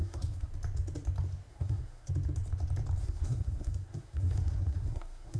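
Typing on a computer keyboard: three quick runs of keystrokes with short pauses between them, each keystroke a light click over a dull low thud.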